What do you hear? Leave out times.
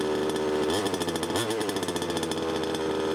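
A 1/5-scale Losi 5T RC truck's 30.5cc Zenoah two-stroke engine is pull-started with clicks and several sharp yanks of the recoil cord.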